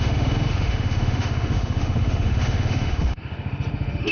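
Royal Enfield motorcycle's single-cylinder engine running under way with a steady, fast beat of exhaust pulses. About three seconds in the sound cuts abruptly to a quieter run of the engine, and a short beep sounds near the end.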